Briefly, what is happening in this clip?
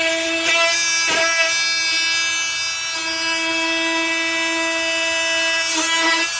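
Flex FX4111 cordless oscillating multi-tool running with a steady buzzing hum as its blade cuts through chunks of meat on a wooden board. About a dozen short, sharp knocks are spread through it.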